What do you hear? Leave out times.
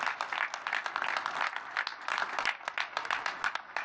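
A small audience clapping, the separate hand claps distinct rather than blended into a roar.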